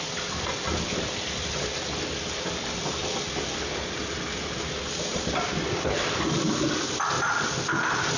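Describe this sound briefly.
Beaten eggs frying in a frying pan with a steady sizzle.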